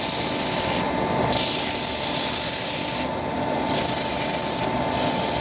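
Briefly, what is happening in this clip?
Belt grinder sanding a knife's wooden handle block and steel guard: a steady motor-and-belt hum under a loud grinding hiss.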